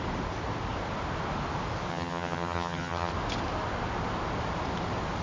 Abandoned military base, Forest and Wind, next to the parking, Chicken sounds
Zoom H2n MS+XY